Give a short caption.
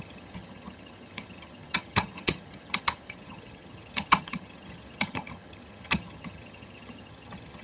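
Lock pick clicking against the pin tumblers of an ISEO euro cylinder lock held under tension.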